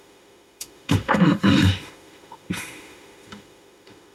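Computer mouse clicks close to the microphone: a single click, then a quick loud cluster of clicks about a second in, and a softer click and rustle near the middle.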